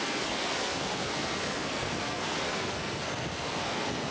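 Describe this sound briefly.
Steady, loud rush of a fast mountain river tumbling over boulders.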